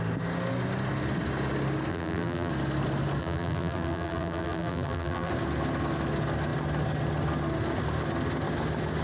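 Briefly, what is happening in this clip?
John Deere 650K LGP crawler dozer's diesel engine, heard from the operator's seat.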